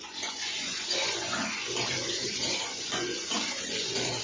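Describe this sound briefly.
A flat metal spatula scraping and knocking against a steel kadai as chunks of potato, carrot and tomato with dry ground spices are stirred in hot oil.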